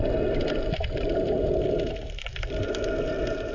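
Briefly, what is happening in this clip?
Underwater sound picked up by a submerged camera: muffled water movement and gurgling, with scattered sharp clicks throughout.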